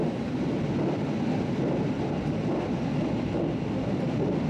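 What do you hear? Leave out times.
Electric commuter train running at speed, heard from the front of the train: a steady rolling rumble of wheels on rail.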